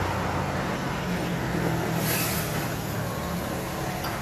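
Steady drone of a motor-vehicle engine running, with a short hiss of air about two seconds in.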